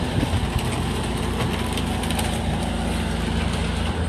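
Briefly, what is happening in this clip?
Bobcat skid-steer loader's diesel engine running steadily alongside a garbage truck's engine.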